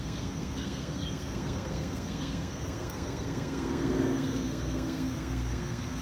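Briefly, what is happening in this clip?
Outdoor ambience.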